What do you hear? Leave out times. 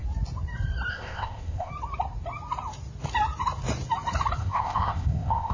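A flock of domestic turkeys calling: many short yelps and peeps.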